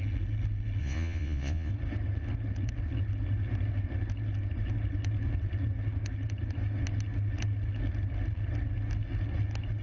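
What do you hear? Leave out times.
Wind rushing over the microphone of a camera on a road bike being ridden in a criterium: a loud, steady low rumble, with scattered sharp ticks over it.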